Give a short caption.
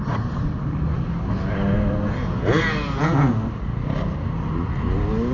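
KTM 350 SX-F motocross bike's single-cylinder four-stroke engine running on the track, its revs rising and falling.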